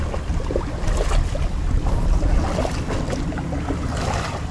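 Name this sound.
water splashing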